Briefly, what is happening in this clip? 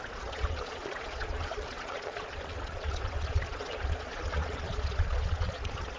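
Shallow mountain stream flowing over rocks and stones, a steady rush and trickle of water.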